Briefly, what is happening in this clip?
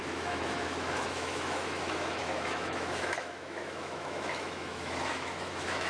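Heavy demolition excavators running, a steady low engine drone under irregular knocking and clattering of concrete and rubble being broken and dropped.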